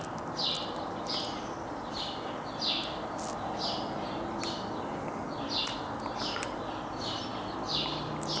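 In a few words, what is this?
bird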